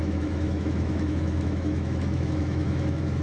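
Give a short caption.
Inside a moving city bus: the engine's steady drone with road noise.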